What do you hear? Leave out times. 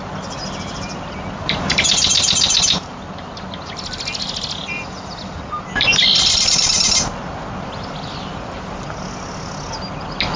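Marsh wren singing.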